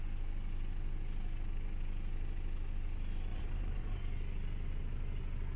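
Mercedes-Benz Actros 1848 truck's diesel engine idling steadily, heard from inside the cab.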